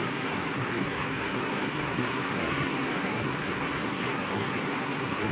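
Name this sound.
river water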